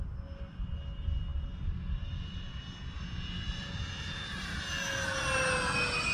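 Twin electric ducted fans of an E-flite A-10 radio-control jet whining as it makes a low pass, the pitch dropping as it goes by about four and a half to five and a half seconds in. Wind rumbles on the microphone underneath.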